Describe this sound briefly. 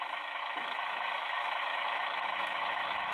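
DCC sound decoder in a Heljan OO gauge Class 128 diesel parcels unit playing its diesel engine sound through the model's small speaker as the unit pulls away.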